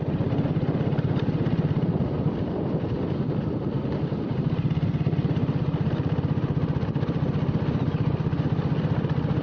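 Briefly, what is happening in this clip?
Petrol motorcycle engine running steadily while being ridden, heard from the rider's seat.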